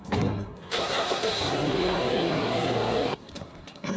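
A car door shuts with a loud thump, then the car's engine starts and runs steadily for about two and a half seconds before cutting off abruptly. Near the end, a lever door handle clicks.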